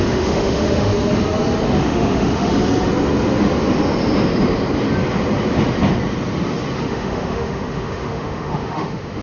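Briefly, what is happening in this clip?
Kobe Electric Railway electric train: a steady low rumble.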